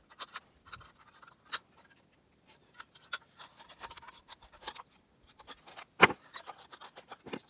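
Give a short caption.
Table lamp parts being taken apart by hand for scrap: scattered clicks, clinks and scrapes of small metal and glass pieces.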